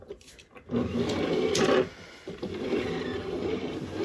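Handling noises from die-cast toy cars being moved about: rustling with a sharp click a little under two seconds in, then continued shuffling.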